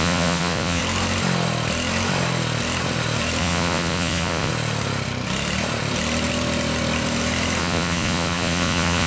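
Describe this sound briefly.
Small 79cc single-cylinder four-stroke mini bike engine running, its speed rising and falling several times as the carburetor is worked by hand. The owner finds it runs best with the choke closed and takes it to be starving for fuel, a carburetor fault.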